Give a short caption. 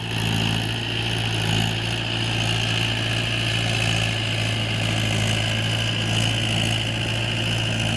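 Mahindra tractor's diesel engine running steadily as it pulls a seed drill, growing louder as it draws near.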